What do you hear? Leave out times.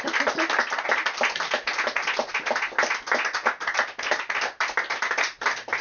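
Audience applauding, with dense, continuous hand-clapping.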